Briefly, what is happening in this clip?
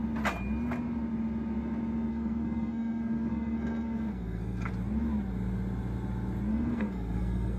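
Toyota forklift's engine running as the forklift drives over gravel, with crunching and rattling.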